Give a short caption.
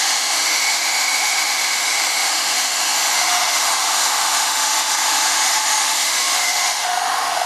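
Electric carving knife running as its blades saw through a thick slab of new polyurethane cushion foam. It starts with a short rising whine.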